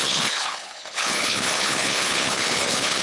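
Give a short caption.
Bosch hammer drill with a wide spade chisel bit hammering, chipping ceramic floor tiles off a concrete floor.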